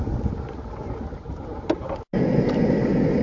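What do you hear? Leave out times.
Wind and water noise on a small boat on the water.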